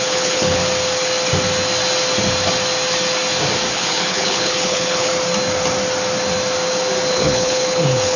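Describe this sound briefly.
Vacuum cleaner running steadily with a constant motor whine over a rushing hiss, its hose nozzle worked along a window grille, with a few brief low bumps.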